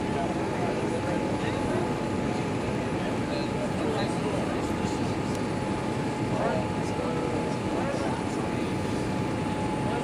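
Steady cabin noise inside a Boeing 787-8 airliner on approach: a constant rush of airflow and engine noise, with a thin steady tone running through it.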